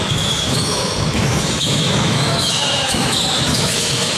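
A basketball being dribbled on an indoor court during live play, with players' and spectators' voices and short high squeaks over it.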